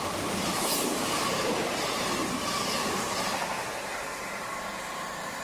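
CrossCountry Class 221 Voyager diesel multiple unit running past close to the platform, with underfloor diesel engines and wheels on the rails. The sound fades over the last couple of seconds.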